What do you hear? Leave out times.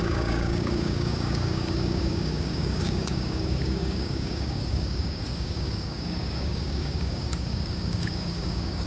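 Steady high-pitched drone of insects.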